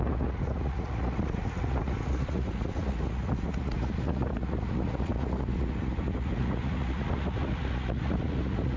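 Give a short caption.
Steady, loud wind buffeting an action camera's microphone on a road bike ridden at about 30 mph in a racing pack.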